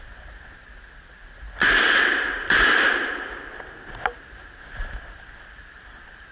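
Two loud hunting rifle shots a little under a second apart, each echoing through the forest as it dies away, followed by a short sharp click.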